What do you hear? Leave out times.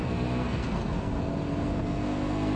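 125cc motorcycle engine idling steadily while stopped.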